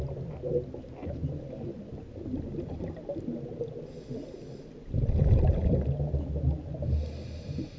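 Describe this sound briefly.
A diver's breathing heard underwater.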